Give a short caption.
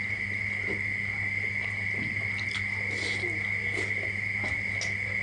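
Close-up eating sounds: small wet clicks and lip smacks of chewing and handling soft food with the fingers, scattered through, over a loud steady high-pitched drone and a low hum.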